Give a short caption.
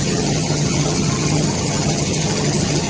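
Steady low mechanical rumble of a running escalator, unchanging throughout.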